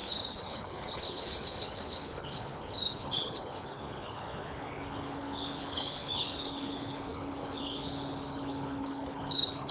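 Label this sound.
birdsong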